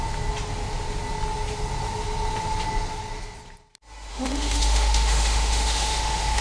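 A steady hum over background noise, then, after a sudden dip about three and a half seconds in, water from a garden hose running loudly into a metal bowl of apples and pears to wash them.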